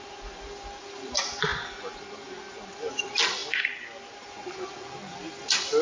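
Compound bows being shot in turn: sharp snaps of strings released and arrows striking, in three close pairs a couple of seconds apart.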